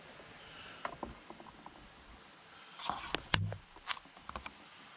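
Handling noise close to the microphone: a few light clicks and taps, then a quick cluster of sharp clicks with one louder knock about three and a half seconds in, over a low steady hiss.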